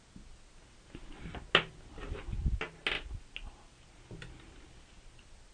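Marker writing on a whiteboard: a few short taps and scratchy strokes, with one sharper click about one and a half seconds in and some soft low bumps.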